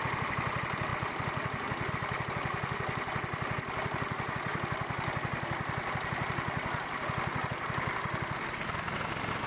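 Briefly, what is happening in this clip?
Honda boat engine of a wooden river boat running steadily under way, a fast, even stream of firing pulses.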